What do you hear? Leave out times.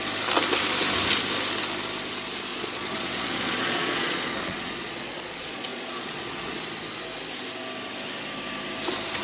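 Shark DuoClean upright vacuum running on carpet.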